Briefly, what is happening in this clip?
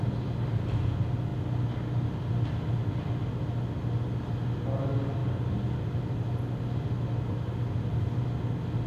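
A steady low hum, even in level throughout, with a few faint knocks and clicks over it.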